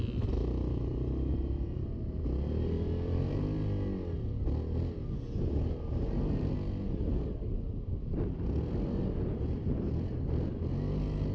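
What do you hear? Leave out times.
Yamaha Grizzly 700 quad's single-cylinder four-stroke engine running under way, its pitch rising and falling over and over as the throttle is opened and eased off.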